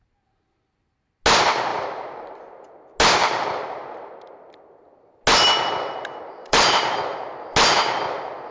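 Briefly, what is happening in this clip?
9mm subcompact pistols (SIG P365, Smith & Wesson M&P Shield, Glock 43) firing single shots in three strings: about ten shots, a pause, about eight more, a longer pause.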